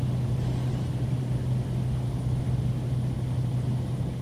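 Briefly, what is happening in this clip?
Cabin noise inside a Cessna 208B Grand Caravan EX in cruise flight. The single turboprop engine and propeller make a loud, steady drone with a constant low hum.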